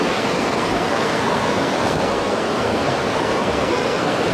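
Steady rush of creek water running high.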